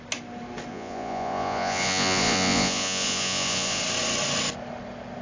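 Bench grinder starting with a click and coming up to speed. Then steel slip-joint pliers are pressed against its spinning wire wheel for about three seconds, a loud, hissing scratch as the wire brushes clean the metal around the rivet. The scratch cuts off suddenly when the pliers come away, and the motor runs on.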